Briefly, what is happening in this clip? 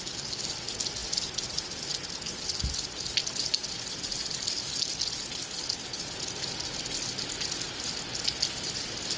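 Heavy rain falling steadily, an even hiss that holds without letting up.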